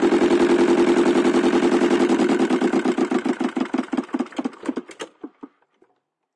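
24 hp Arona/Lombardini twin-cylinder marine diesel running steadily, then shut down: from about two and a half seconds in its firing beats slow, spread apart and fade as it runs down, stopping about six seconds in.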